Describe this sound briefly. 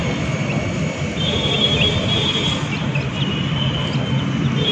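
Chickens calling.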